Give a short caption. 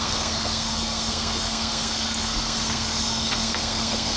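Outdoor background of crickets chirping steadily over a low constant hum, with a few faint clicks as the strap and its hardware are handled.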